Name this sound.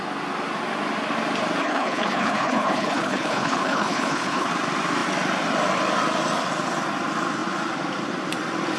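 traffic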